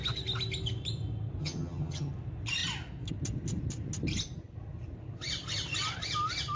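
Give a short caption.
A female Indian ringneck parakeet chirping and squawking in runs of quick, short calls.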